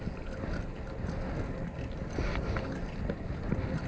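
Wind rumbling on the microphone of a camera on a moving bicycle, with the steady road noise of riding, and a few short clicks or knocks.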